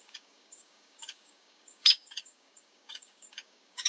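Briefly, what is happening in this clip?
Hairy woodpeckers calling: a juvenile's chattering begging calls, fed by the adult, come in three bursts of rapid short high notes, with single sharp notes in between.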